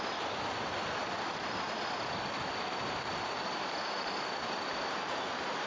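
Steady outdoor background noise, an even hiss, with a faint thin high tone running through it.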